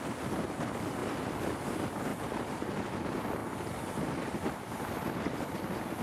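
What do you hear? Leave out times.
Wind rushing over a microphone held out of a moving High Speed Train's window, mixed with the steady running noise of the train's wheels on the rails at speed.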